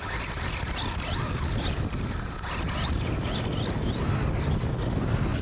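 Arrma Big Rock V3 RC monster truck driving hard, heard from a camera on its body: the electric motor whines up and down in pitch again and again as the throttle comes on and off, over a rough rush of drivetrain and tyre noise.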